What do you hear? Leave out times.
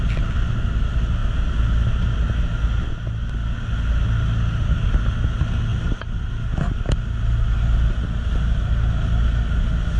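Engine of a motorized outrigger boat (bangka) running steadily under way, a constant drone with a deep rumble, with wind on the microphone.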